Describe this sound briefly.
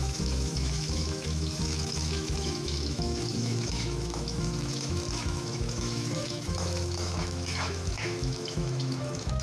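Garlic and sliced onion sizzling in hot oil in a metal wok, with short clicks from stirring now and then.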